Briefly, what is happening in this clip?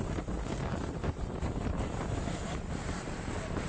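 Small motorcycle engines running steadily at road speed under heavy wind buffeting on the microphone of a moving motorcycle.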